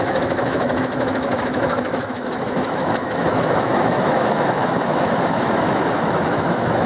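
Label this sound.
steam train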